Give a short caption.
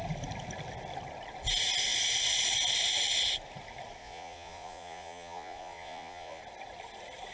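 Scuba diver breathing through a regulator underwater.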